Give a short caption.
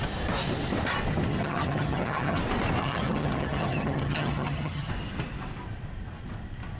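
BR Standard Class 4MT steam locomotive 76079 pulling away.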